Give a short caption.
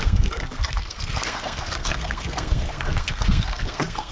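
Water slapping and sloshing against a small boat's hull, with wind buffeting the microphone and irregular low thuds.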